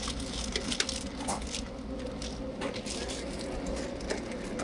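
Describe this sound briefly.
Quick rustling of plastic bags and clicking of plastic food containers being handled inside a reach-in refrigerator, over the steady hum of a restaurant kitchen.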